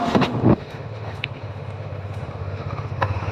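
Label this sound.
motorcycle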